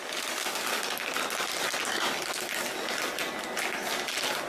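Plastic bag of brown sugar crinkling as it is squeezed and tipped, pouring sugar into a plastic measuring cup: a steady run of small crackles with a few sharper clicks.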